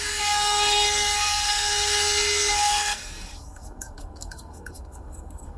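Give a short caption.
Table-mounted router with a bearing-guided edge bit running with a steady high whine while trimming the edge of a colored plywood cutting board.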